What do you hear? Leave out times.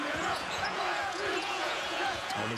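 Live basketball court sound in a large arena: steady crowd murmur, short squeaks from sneakers on the hardwood floor and a ball being dribbled.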